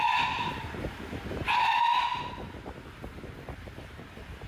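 South American sea lion pup calling for its mother: two loud, horn-like bleats, one right at the start and another about two seconds in, each lasting well under a second.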